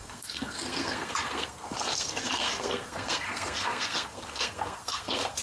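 Two people chewing mouthfuls of pani puri, the crisp fried shells crunching in short, irregular crackles.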